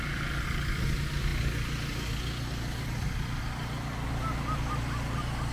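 Steady low outdoor rumble, with a few faint short high chirps about four and a half seconds in.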